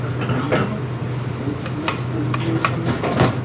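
Metal utensil stirring and knocking in a steel saucepan, with pots clanking on the stainless counter: a series of sharp clanks, the loudest about three seconds in. A steady hum of kitchen ventilation runs underneath.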